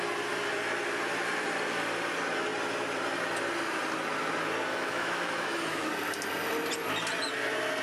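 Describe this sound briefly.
Yellow wheel loader's engine running, heard from inside its cab, its pitch shifting a few times as the machine works.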